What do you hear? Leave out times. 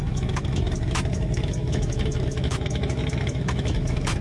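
Red C6 Corvette's V8 running steadily at idle through its quad-tip exhaust, a deep continuous rumble. Sharp faint clicks recur through it.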